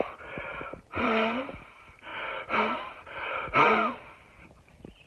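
A man blowing hard upward through pursed lips to lift his fringe: about five forceful puffs of breath, some with a strained vocal grunt in them, then it goes quiet near the end.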